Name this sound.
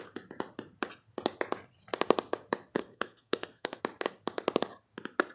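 tapping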